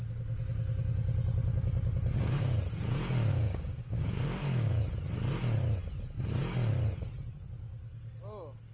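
Yamaha VMAX 1700's V4 engine idling, then revved four times in quick succession, the revs rising and falling with each blip, before it settles back to idle. The sound is 'sangar': fierce.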